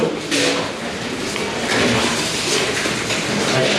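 Eating-house room sound: faint background voices with two short knocks of dishware, a sharp one about half a second in and a lighter click near two seconds.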